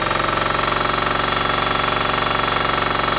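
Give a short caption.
Kohler single-cylinder diesel engine running steadily at about 3000 rpm under dynamometer load on hydrodiesel fuel.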